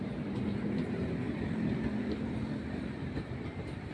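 Passenger train coaches rolling past close by: a steady rumble of wheels on the rails with a few faint clicks.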